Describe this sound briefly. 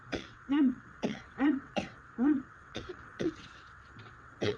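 A person coughing: a string of short separate coughs with throat-clearing.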